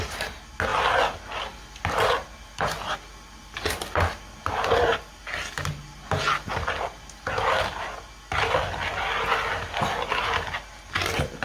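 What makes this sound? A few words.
stirring spatula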